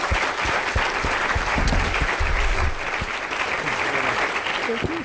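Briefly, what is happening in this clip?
Audience applauding in a lecture hall.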